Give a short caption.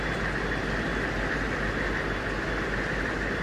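Steady background noise with a low hum underneath, even throughout, with no distinct knocks or calls.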